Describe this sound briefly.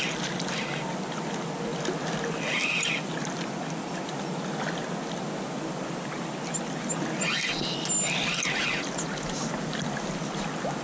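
A hooked fish splashing and thrashing at the water's surface close to the bank as it is played in on rod and line.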